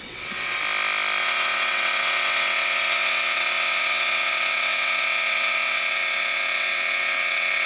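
Cordless handheld 120 W air compressor starting up just under half a second in, then running steadily at an even pitch as it pumps air through its hose into a rubber ball.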